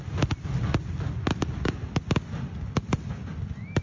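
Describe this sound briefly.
Aerial fireworks going off in a rapid run of sharp bangs over a steady low rumble.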